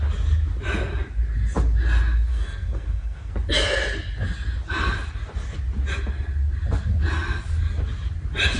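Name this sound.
breathing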